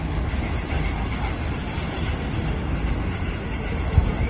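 LMS Jubilee class steam locomotive 45596 Bahamas approaching at a distance: a steady low rumble of the engine working, with a short knock about four seconds in. Birds chirp briefly at the start and near the end.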